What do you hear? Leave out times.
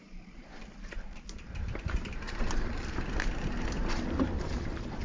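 Mountain bike riding down a dirt trail: tyre noise and the rattle and clicks of the bike over rough ground.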